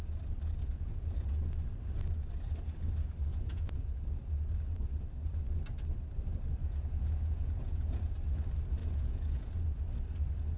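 Steady low rumble inside a van's cabin as it drives slowly along a dirt road: the engine running and the tyres rolling on packed dirt, with a few faint ticks.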